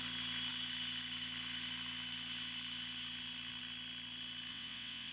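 Align T-Rex 800 radio-controlled helicopter in flight: a steady high whine from its motor and rotors over a lower hum, growing somewhat fainter about four seconds in as it flies away.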